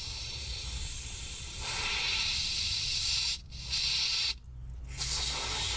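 Aerosol spray can hissing through a straw nozzle into a freshly re-tapped oil-pan drain-plug hole, flushing out metal shavings. The spray gets louder about two seconds in and stops briefly twice near the middle.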